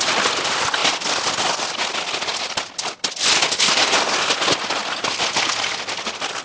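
Crinkling and crackling of a wrapping sheet being folded tightly around a rack of smoked beef ribs, with brief breaks.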